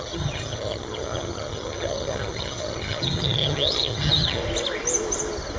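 Outdoor birdsong: a steady chorus of warbling, wavering calls with higher chirps overlaid, busiest about two and a half to four seconds in. Low rumbling bursts come once near the start and again in the middle.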